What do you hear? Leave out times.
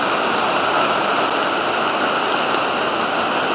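Heavy downpour and rainwater running in a flooded street: a steady, even rush of water.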